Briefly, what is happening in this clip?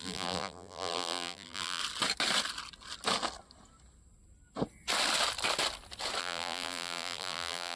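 Clear plastic bags and bubble wrap crinkling and rustling as they are handled and pulled open, broken by a few short silences.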